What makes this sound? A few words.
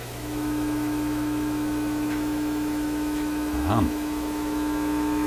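amplifier hum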